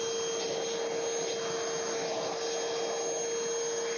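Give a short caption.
Milwaukee M18 Gen 1 cordless wet/dry vacuum.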